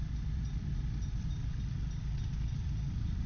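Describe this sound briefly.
Steady low rumble of a vehicle moving along a dirt path, with wind on the microphone.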